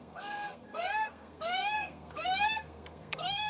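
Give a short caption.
Juvenile Australian magpies begging for food.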